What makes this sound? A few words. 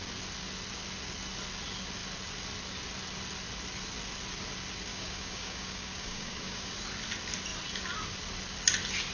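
background noise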